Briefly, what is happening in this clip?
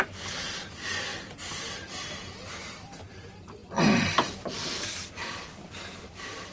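Arm wrestlers straining in a locked hold: repeated hard breaths and exhales.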